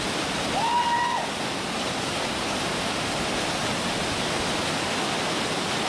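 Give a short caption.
Loud, steady rush of river whitewater pouring down a granite rock chute.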